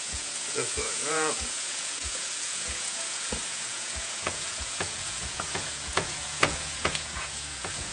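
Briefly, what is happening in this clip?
Diced onion and green pepper frying in a hot nonstick skillet, with a steady sizzle.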